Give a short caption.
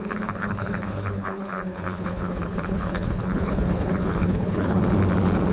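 X450 drone's electric motors and propellers humming in flight, heard close up from the onboard camera.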